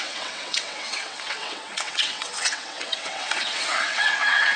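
A metal spoon clinking a few times against a ceramic plate, the sharpest clink about halfway through. Near the end, a drawn-out high animal call.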